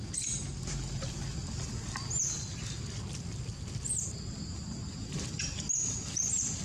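Juvenile long-tailed macaques giving short, high-pitched squeaks, about five in all, the loudest two close together near the end.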